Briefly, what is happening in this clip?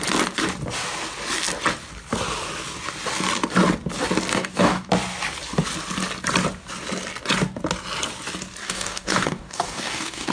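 Slime being squished and stretched by hand, with dense crackling and popping clicks.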